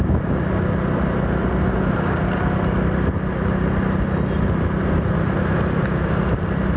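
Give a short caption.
Motorcycle engine running at a steady cruising speed, with a steady low hum and continuous wind and road noise while riding.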